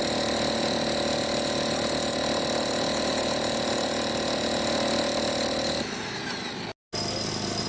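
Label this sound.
engine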